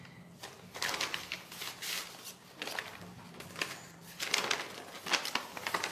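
Paper rustling and crinkling as a folded letter is drawn from its envelope and unfolded, in a series of short rustles that grow busiest near the end.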